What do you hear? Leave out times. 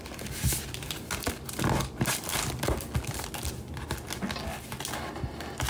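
Paper sheets and a clear plastic sleeve rustling and crinkling as colouring pages are handled and packed, with irregular short rustles and clicks.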